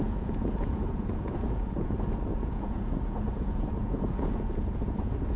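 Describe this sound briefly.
A car driving at steady speed on a concrete road: an even, low rumble of tyre and road noise mixed with wind.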